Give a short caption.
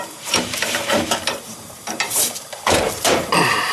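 Metal tools and gas pipe fittings clinking, knocking and scraping as they are handled and worked around a boiler's gas valve, in irregular bursts.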